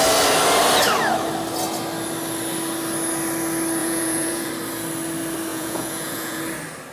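Miter saw cutting through wood, then its motor winding down in a falling whine about a second in as the blade coasts to a stop. A dust-collection vacuum keeps running with a steady hum and high whine, then switches off and winds down near the end.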